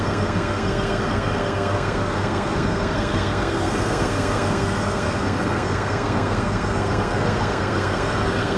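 A steady low mechanical rumble with a constant hum, unbroken throughout; no bird call stands out.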